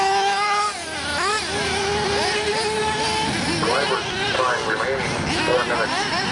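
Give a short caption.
High-revving .21 nitro engines of several 1/8-scale RC buggies racing. Their high-pitched whines overlap and keep rising and falling as the cars accelerate and back off around the track.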